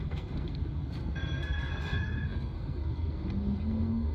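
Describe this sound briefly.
Bombardier Flexity tram running along its track, heard from the cab: a steady low rumble with a few faint clicks.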